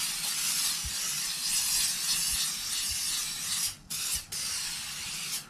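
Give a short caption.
Aerosol can of cooking-oil spray hissing as oil is misted into a plastic pier-cap mould as a release agent.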